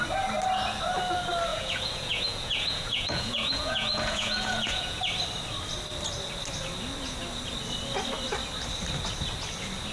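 Outdoor background of a steady high insect drone, with a bird calling a quick run of about ten short falling notes from about one and a half to four and a half seconds in. A single sharp click comes near the middle.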